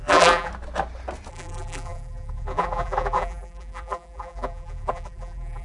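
Hard plastic knocks and small clicks as 12-volt accessory sockets are pushed through holes in a plastic dash panel, with one sharp knock about half a second in, over a faint low hum.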